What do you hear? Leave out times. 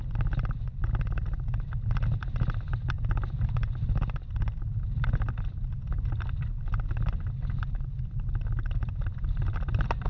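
Vehicle driving over a rough dirt road, heard from inside the cabin: a steady low rumble of engine and tyres, with frequent short knocks and rattles as it goes over bumps.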